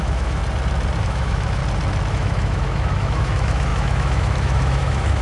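Vintage 1950s tractor engine running slowly at low speed, a steady, deep engine note.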